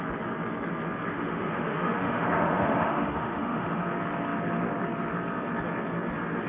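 Paramotor engine running steadily in cruise flight, heard as a muffled drone through a headset microphone that cuts off everything above the mid-highs. It swells briefly about two and a half seconds in.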